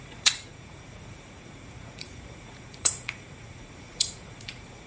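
A spoon clicking against a ceramic bowl of pancake batter: a handful of short, sharp clicks, the loudest about half a second in and a pair about three seconds in.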